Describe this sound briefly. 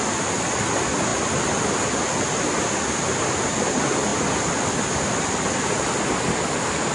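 Mountain stream in flood after heavy rain, fast water roaring steadily.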